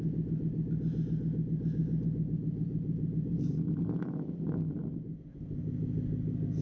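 Jaguar S-Type R's supercharged V8 running at idle through a straight-piped exhaust, a steady, deep and loud tone that dips briefly a little past halfway.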